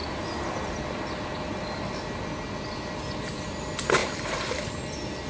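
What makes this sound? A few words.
splash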